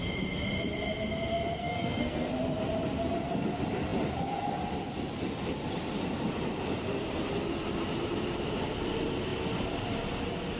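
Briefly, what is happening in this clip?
Keikyu electric commuter train pulling out of the station and speeding up, its motors whining in rising steps of pitch over the rumble of the wheels on the rails.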